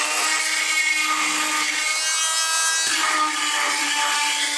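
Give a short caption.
Chicago Electric oscillating multi-tool with a carbide tile and masonry blade running steadily, its blade grinding at thick mortar around an old floor tile. A constant buzzing tone carries a rasping scrape over it.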